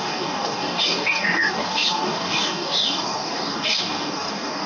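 Red-whiskered bulbul calling: a series of short, sharp notes roughly one a second, with a brief warbled phrase about a second in.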